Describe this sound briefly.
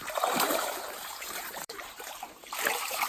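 Shallow stream water trickling and splashing, with irregular splashes of feet wading through it.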